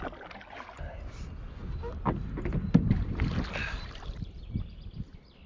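Paddle strokes splashing and water sloshing against an inflatable stand-up paddle board, with several knocks and bumps on the board about halfway through as it is handled at the water's edge.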